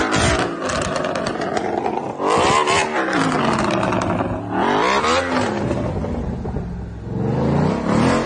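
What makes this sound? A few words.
car engine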